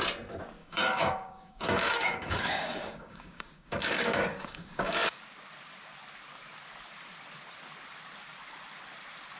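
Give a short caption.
Metal ratcheting clicks and scraping as the log clamp attachment is fitted and tightened onto a Woodland Mills HM126 sawmill's galvanized steel track: a dense run of clicks.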